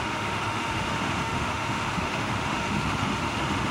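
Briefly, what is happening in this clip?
Fire-department trucks and an ambulance idling, a steady heavy engine drone.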